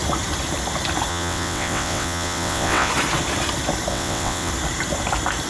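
Curry simmering in a pot on a gas hob: faint, steady bubbling with small scattered pops, one a little louder about three seconds in.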